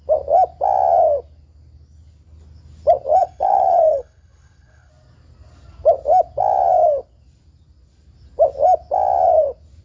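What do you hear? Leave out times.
Female spotted dove cooing.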